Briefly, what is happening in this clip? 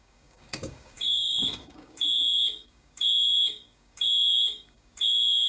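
Fire alarm horn pulsed by a Simplex 4010 panel in walk test.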